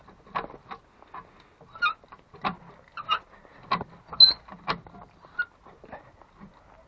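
Homemade chain wrench being worked around a nut: its metal chain links and handle clinking and clicking in short, irregular strokes, with a few brief high metallic squeaks.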